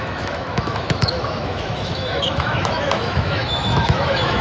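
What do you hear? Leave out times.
Volleyball play in a large echoing hall: sharp smacks of volleyballs being hit and bouncing on the court floor, with players and spectators shouting in bursts and a few short referee whistle blasts.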